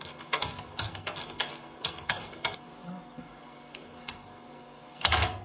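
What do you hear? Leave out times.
Gloved hands working at the top of a tractor's refillable lead-acid battery, making irregular light clicks and knocks.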